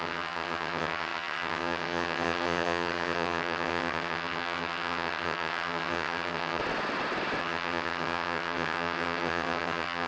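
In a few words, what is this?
airplane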